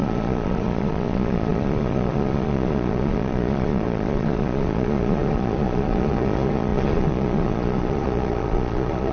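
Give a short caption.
Scania OmniCity city bus under way, heard from inside the passenger cabin: steady engine and drivetrain hum with road noise, carrying several held tones.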